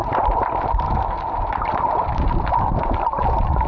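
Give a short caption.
Muffled underwater gurgling and irregular low rumbling from a camera held under the surface while snorkeling, over a steady hum.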